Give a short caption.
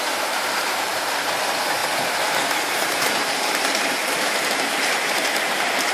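HO-scale model freight train running past: a steady rolling hiss and clatter of many metal wheels on the track, with fine rapid clicks as the cars pass over rail joints and turnouts.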